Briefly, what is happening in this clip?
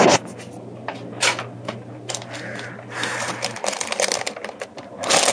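Clear plastic bag crinkling and rustling, with irregular clicks and knocks as tubing, plastic fittings and a power cord are handled.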